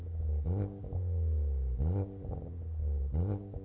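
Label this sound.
car exhaust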